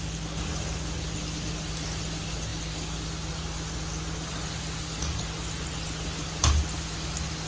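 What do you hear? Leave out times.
Mini aloo samosas deep-frying in oil in a kadhai over a medium-to-low flame: a steady, even sizzle.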